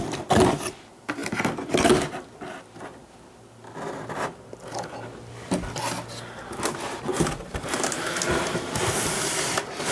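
Cardboard box being torn open: two loud rips about a second and a half apart, then cardboard scraping and rustling as the flaps are folded open.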